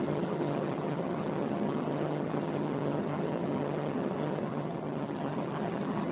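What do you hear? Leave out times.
A ferry's engines and churning propeller wash running steadily as it manoeuvres in to berth, heard as an even rushing noise.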